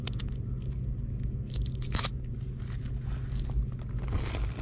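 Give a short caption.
Foil tape crinkling and crackling with a few sharp clicks as it is handled and pressed over the test holes in an air handler's plenum. A steady low hum runs underneath from the running Trane air handler.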